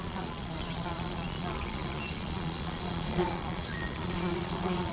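Insects buzzing in a summer meadow: a steady low buzzing drone with many short wavering buzzes over it, and a steady high-pitched chirring.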